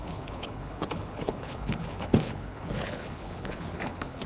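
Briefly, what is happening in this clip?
Gloved hands pressing a door's vapor barrier back onto its butyl tape: scattered light taps, pats and rustling.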